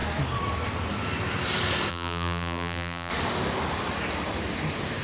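Street traffic noise: a steady wash of passing vehicle engines and tyres, swelling briefly about one and a half seconds in as something passes closer.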